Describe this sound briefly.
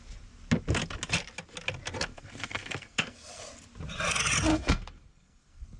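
Knocks and clatter of gear being handled and stowed in a work van's metal side compartment.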